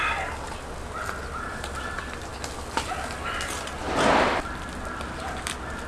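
Birds calling in the background, short calls repeating, over the chewing and faint smacking of someone eating roasted lamb ribs off the bone. A short, loud rush of breathy noise comes about three and a half seconds in.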